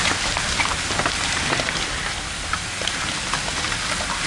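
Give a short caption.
Road bicycles riding past on a gravel road.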